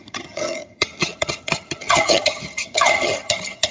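Thick, partly congealed canned coconut milk being poured out of the can, glugging and plopping in a run of wet gulps with small clicks and taps; the loudest glugs come about two and three seconds in.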